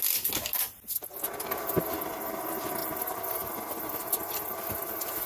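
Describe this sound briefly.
A run of quick clicks from the tool turning a 10 mm hex bit as the drain plug on a ZF 8HP70 automatic gearbox's plastic sump is undone.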